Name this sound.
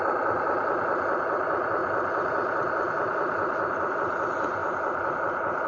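truck motor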